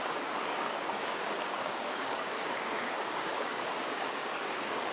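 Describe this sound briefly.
Shallow rocky stream rushing steadily over boulders and a small cascade.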